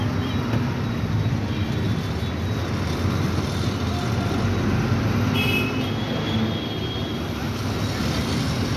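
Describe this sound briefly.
Truck engine running with road and traffic noise, heard from inside the cab while driving.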